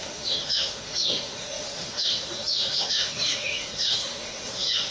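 Young kittens mewing in short, high-pitched squeaks that fall in pitch, one or two a second without a break.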